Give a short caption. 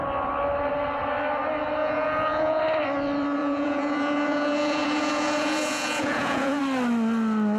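F2000-class rally car's naturally aspirated engine driven hard at high revs, pulling up through the gears with a pitch drop at each upshift.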